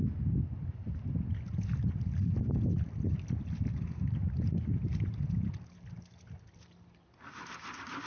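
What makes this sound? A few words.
gold panning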